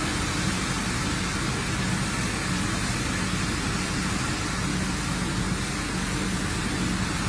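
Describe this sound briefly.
Steady din of a steelworks casting bay while molten steel is poured from a ladle into ingot moulds: a constant hum under a broad hiss.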